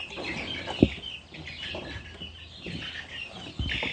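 Five-week-old chicks cheeping in short, high chirps, with a single sharp knock about a second in. The chirping grows louder and busier near the end.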